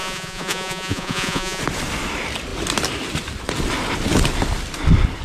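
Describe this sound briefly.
Dry leaf litter crunching and rustling with scattered sharp clicks.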